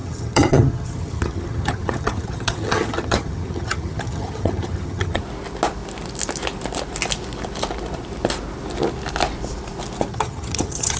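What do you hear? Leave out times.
Plastic shrink-wrap being peeled and torn off a cardboard software box, giving irregular crinkling and crackling with small clicks.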